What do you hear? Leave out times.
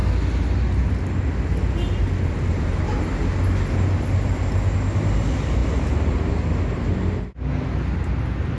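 City street traffic noise.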